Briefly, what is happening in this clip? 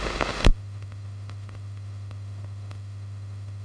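Surface noise of a silent film's blank soundtrack.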